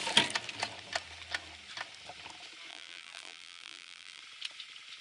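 Handling noise on a bike camera: a quick run of light clicks and rustles over the first two seconds, then a few faint scattered ticks.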